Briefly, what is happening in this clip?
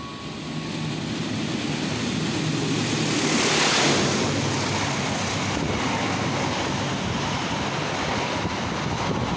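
KA Bima express train running through the station at high speed without stopping.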